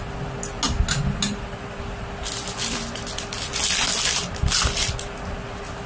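Handling sounds as small tea cups are set into a wicker gift basket: a few light clicks and taps about half a second in, then a couple of seconds of rustling and crinkling of the basket's wrapping as things are arranged.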